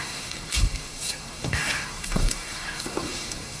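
Plastic wiring harness connectors being handled and pushed together, with one sharp click a little under a second in and a few fainter ticks and rustles of the loose wires.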